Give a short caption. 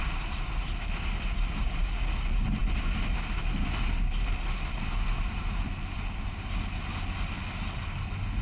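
Vehicle driving on beach sand, heard from the vehicle itself.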